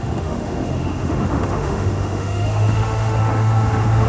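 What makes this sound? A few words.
boat engine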